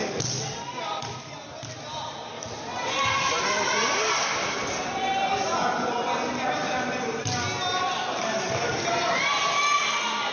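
Voices of several people talking and calling out in a large, echoing sports hall, with a few dull thuds on the mats as two aikidoka grapple.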